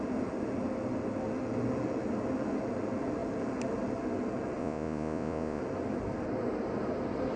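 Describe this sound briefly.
Steady mechanical hum and rumble with a faint held tone, heard from inside a car parked at a gas station fuel pump during refuelling.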